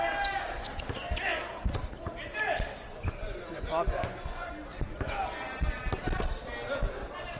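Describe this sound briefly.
A basketball bouncing on a hard court in irregular thumps during a pickup game, with players' voices talking and calling out over it.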